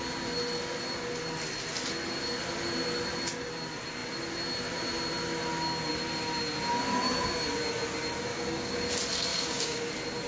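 Kenmore upright vacuum cleaner running steadily with a high motor whine, sucking up wood chips. A few brief crackles come as chips are pulled in, about one and a half, three and nine seconds in.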